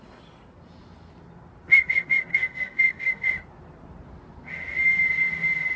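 A man whistling a high, clear note into a telephone held at his mouth. First comes a quick run of about eight short whistles, then after a brief pause one long held whistle.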